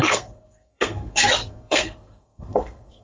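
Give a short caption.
Metal spoon scraping and clinking against a stainless steel bowl while sliced raw chicken is stirred through an oyster-sauce marinade. The strokes are irregular.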